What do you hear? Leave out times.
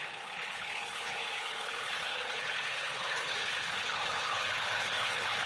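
Kubota L4708 tractor's 47-horsepower diesel engine running steadily under load while it pulls a disc harrow through the soil.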